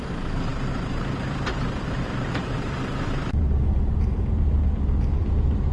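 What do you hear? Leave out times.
Outdoor traffic and van engines idling at a kerb, with a couple of sharp clicks as a Toyota van's rear hatch is opened.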